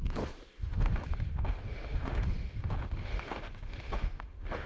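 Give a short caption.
A runner's footsteps crunching on loose rock and gravel on a steep mountain trail: an irregular run of short scuffs and crunches over a steady low rumble.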